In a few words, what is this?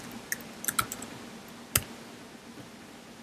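keyboard and mouse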